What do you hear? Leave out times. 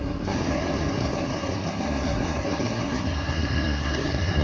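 Steady machine drone of a plate-moulding press and its running motor.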